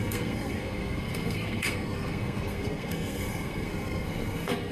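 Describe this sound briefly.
A gaming mouse's retail box being picked open by hand: a few sharp clicks and snaps of the packaging.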